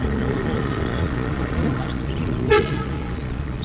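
Open-air football match: distant players and spectators talking and calling, with one short horn-like toot about two-thirds of the way through. A steady high-pitched referee's whistle starts just before the end.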